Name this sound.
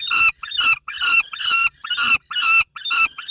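peregrine falcon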